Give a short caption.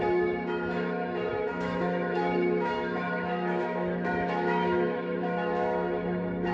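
Church tower bells, a four-bell set tuned C5, B-flat 4, A-flat 4 and F4, swinging and ringing together in a continuous peal, their strikes overlapping over a steady hum of sustained tones.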